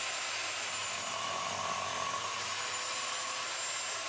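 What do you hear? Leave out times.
Dexter Power mitre saw running at full speed as its blade is lowered through a wooden plank, cutting.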